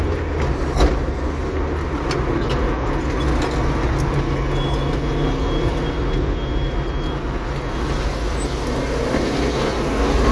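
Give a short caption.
City street traffic heard from a car: a steady low engine rumble and road noise, with cars and a motorcycle passing.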